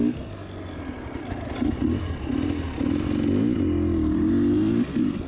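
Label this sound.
dirt bike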